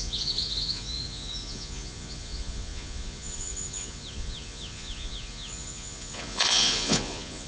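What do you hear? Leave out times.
Birds chirping, a run of short chirps and quick falling whistles over a faint background hiss.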